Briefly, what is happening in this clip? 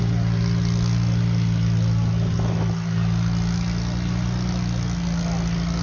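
Farm tractor engine running at a steady, even speed: a low, constant engine drone with no revving.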